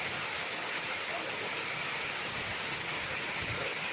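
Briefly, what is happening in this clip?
A small village stream pouring over a low concrete weir.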